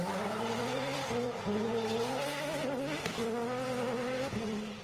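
Rally car's engine revving hard as it accelerates along the stage, its pitch climbing with a few brief dips, then dropping off about four and a half seconds in.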